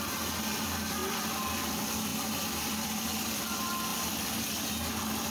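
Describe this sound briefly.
A steady low mechanical hum, like an idling engine, over a hiss that fits running tap water.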